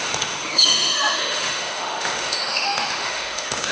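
Futsal being played in a large gymnasium: sneakers squeaking sharply on the hardwood floor and the ball knocking and bouncing, with players calling out. The loudest squeak comes about a second in, another about two and a half seconds in.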